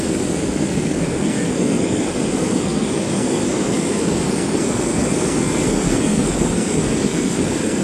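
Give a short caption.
Steady rushing noise of sea surf, with wind on the microphone.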